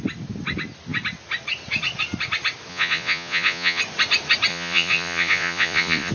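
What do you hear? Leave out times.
Birds calling: long runs of rapid, high-pitched chattering notes, with stretches of lower, rapidly pulsed calls in between.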